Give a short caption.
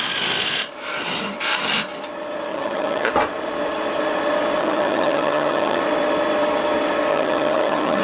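A turning chisel cutting a spinning wooden blank on a wood lathe: a steady scraping hiss of steel on wood. It breaks off in short gaps again and again as the tool is lifted away, over a steady hum from the running lathe.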